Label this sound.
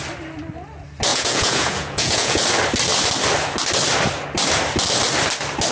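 gunfire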